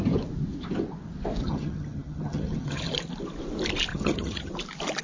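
Water splashing and sloshing as a blue catfish, held at the surface by a lip grip over the side of an aluminium jon boat, thrashes during its release. A single sharp thump comes just after the start, with irregular splashes throughout that grow busier in the second half.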